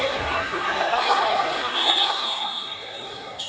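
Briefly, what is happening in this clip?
Basketball game sounds in a large, echoing gym: a ball bouncing on a hardwood court with many short strikes, and players and spectators calling out.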